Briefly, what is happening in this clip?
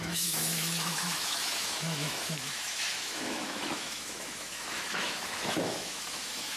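Water running steadily with a constant hiss, as from a tap or spray hose used to wet cloths in a steel sink.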